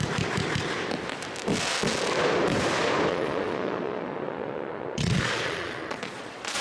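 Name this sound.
fireworks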